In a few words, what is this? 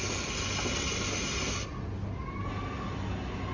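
coffee machine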